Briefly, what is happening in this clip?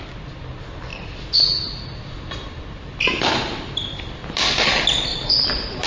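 Badminton rackets striking a shuttlecock in a doubles rally, each hit a sharp crack with a short ringing ping.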